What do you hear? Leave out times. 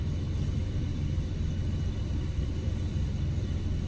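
Steady low rumble with a faint constant hum, unchanging throughout, like a running machine.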